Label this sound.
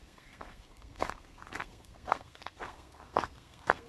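footsteps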